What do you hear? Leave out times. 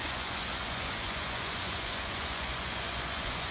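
Many fountain jets spraying and splashing down into a pool: a steady, even rush of falling water.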